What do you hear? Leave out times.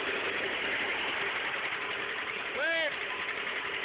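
A 1936 John Deere two-cylinder tractor engine running steadily while the tractor drives along, heard close up from the seat.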